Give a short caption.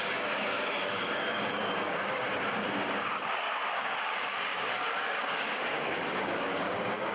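Twin jet engines of a US Navy Blue Angels F/A-18 Hornet running at high power as it climbs away, a loud continuous jet noise with sweeping tones that fall just after it passes.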